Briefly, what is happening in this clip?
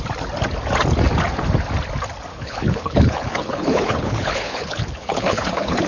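Canoe paddle dipping and pulling through choppy lake water, with splashing and water slapping the hull, while gusty wind rumbles on the microphone.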